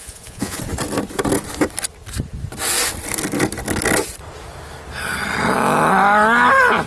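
Playing cards being slid, shuffled and scraped across a rough wooden table top: rubbing and rasping strokes. Near the end comes a loud, drawn-out wavering sound that rises in pitch for nearly two seconds.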